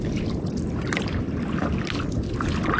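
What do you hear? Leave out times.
A wooden paddle dipping and pulling through the water as a small outrigger canoe is paddled, with irregular splashes and water washing along the hull over a steady low rush.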